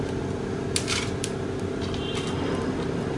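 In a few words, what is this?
spatula stirring spices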